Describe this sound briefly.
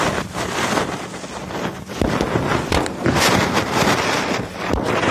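A chakri ground spinner hissing steadily as it sprays sparks, while small firecrackers around it go off in sharp bangs.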